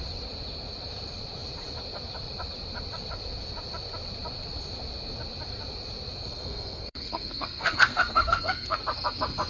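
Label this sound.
chicken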